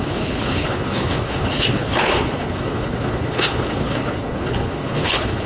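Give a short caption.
A handful of short scrapes and taps as a plastic fork works the skin off a soft, microwaved sweet potato on a disposable plate.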